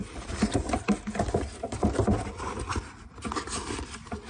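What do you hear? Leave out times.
Paper pages of a picture book being handled and turned by hand.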